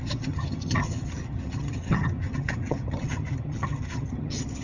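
Old foam surround of a Lexus GX470 Mark Levinson door speaker being peeled away from the cone and frame by hand, a run of small crackles and scrapes with a couple of louder handling knocks about one and two seconds in.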